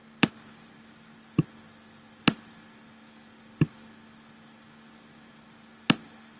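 Computer mouse clicking: five single clicks, spaced about one to two seconds apart, over a faint steady hum.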